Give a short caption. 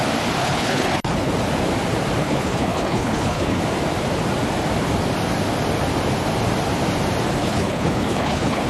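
Water gushing from a dam's open sluice gates and churning over the weir into the river: a loud, steady rush with no letup.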